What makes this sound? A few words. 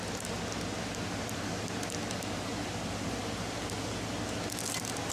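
plastic packaging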